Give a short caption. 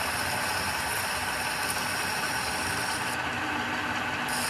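Metal lathe running with a carbide-tipped tool cutting across the face of a metal gear blank.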